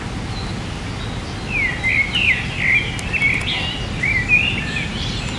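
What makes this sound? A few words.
songbird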